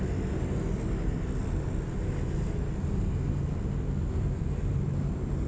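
Steady low drone of a four-engine turboprop transport plane in flight.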